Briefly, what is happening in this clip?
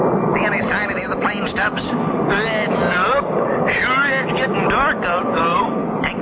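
Men talking, with a steady jet aircraft engine drone underneath.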